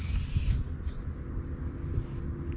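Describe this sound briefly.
Scattered clicks and light scraping of a propane hose regulator's threaded fitting being handled and screwed onto a propane cylinder's valve, over a steady low rumble.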